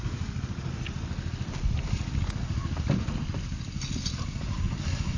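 Wind buffeting the microphone in a low, uneven rumble, with a single sharp click about three seconds in.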